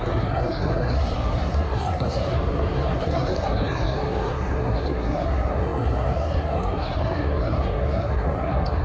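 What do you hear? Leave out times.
Racehorse galloping on a dirt track, its hoofbeats fading as it moves away, over a steady low rumble, with birds chirping faintly.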